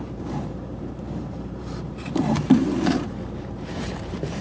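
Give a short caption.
Aluminium foil pie trays being handled on a metal oven rack with an oven mitt: faint scraping and rustling.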